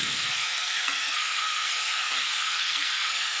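Hot oil sizzling steadily in a steel pot as peeled mango pieces fry, with a wooden spatula stirring through them.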